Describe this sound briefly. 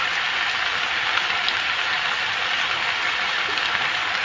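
Noodles frying in a metal kadai: a steady sizzling hiss with faint crackles.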